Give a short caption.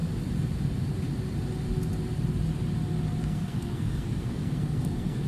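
Airliner cabin noise inside an Airbus A320-200 taxiing: a steady low rumble from the engines at taxi power and the rolling airframe, with faint hum tones that drift a little in pitch.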